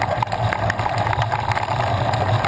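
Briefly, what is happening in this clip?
Steady rumbling noise of a mountain bike riding fast on a dry dirt track: tyres on loose dirt and wind over a rider-mounted action camera, unbroken by any sudden knocks.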